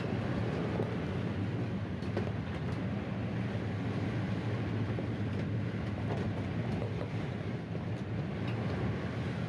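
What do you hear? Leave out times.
Steady rush of wind and water aboard a Leopard 45 sailing catamaran beating close-hauled in strong wind, with a heavy low rumble underneath.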